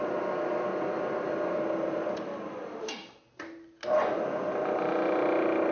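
Milling machine spindle running slowly while power-tapping M6 holes with a spiral point tap, a steady machine whine with several held tones. It cuts out a little past halfway and starts again with a click about a second later.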